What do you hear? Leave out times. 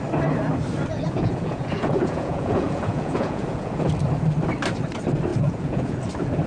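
Passenger train running along the track, heard from inside the carriage: a steady low rumble with scattered sharp clicks and knocks from the wheels and rails.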